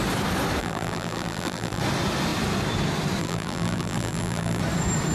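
Steady city street traffic at a busy intersection: a continuous low engine rumble mixed with the noise of passing scooters and vehicles.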